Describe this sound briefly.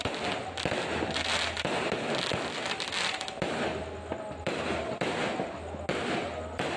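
Aerial fireworks going off in rapid succession.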